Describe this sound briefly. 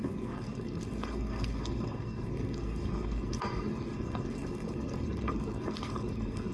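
Semolina stirred into boiling water and spinach in a nonstick frying pan with a wooden spatula, stirred continuously so lumps don't form.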